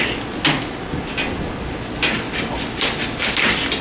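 Kitchen knife cutting through a red onion and knocking on a wooden cutting board: several short, crisp cuts at irregular spacing, trimming off the onion's ends.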